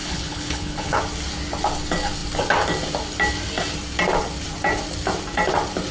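Chopped onions sizzling in hot oil in a non-stick kadai while a slotted spatula stirs and scrapes them over and over, one or two strokes a second; the onions are being sautéed until soft.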